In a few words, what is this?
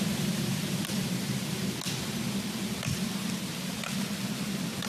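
ticking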